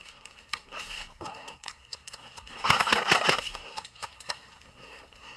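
Classic Army UMP 45 airsoft electric gun firing a rapid full-auto burst of under a second, a little past halfway. Scattered single clicks come before and after it.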